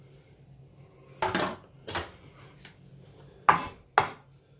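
A handful of sharp clatters of a kitchen knife knocking against a plastic food container and a wooden cutting board as chopped apple pieces are scooped in, with quiet gaps between them.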